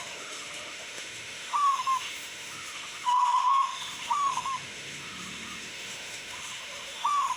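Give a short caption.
Local-type zebra dove (perkutut) cooing.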